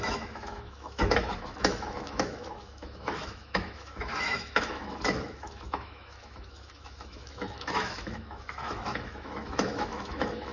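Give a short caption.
Metal spoon scraping and knocking against the side and bottom of a pot while stirring thick gravy, in irregular clicks and scrapes.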